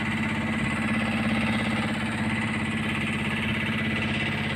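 Small engine running steadily at an even speed on an outrigger fishing boat, a constant hum with no change in pitch.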